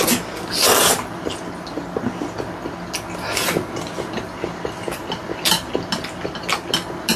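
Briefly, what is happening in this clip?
Chopsticks and a spoon clinking and scraping against ceramic plates and bowls during a meal: irregular sharp clicks, a few louder knocks among them, over a faint steady hum.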